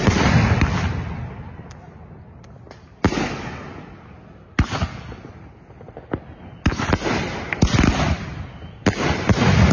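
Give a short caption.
Consumer aerial fireworks going off.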